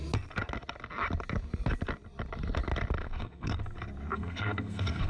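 Handling noise from the camera: irregular loud knocks, clicks and rubbing as hands and clothing bump and brush right against its body and microphone.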